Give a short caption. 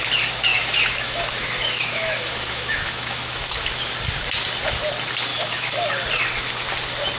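Background forest ambience: scattered short bird chirps over a steady low hum.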